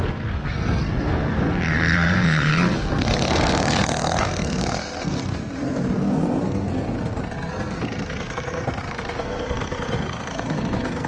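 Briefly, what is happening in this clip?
2020 TM 300 EN two-stroke dirt bike engine under riding.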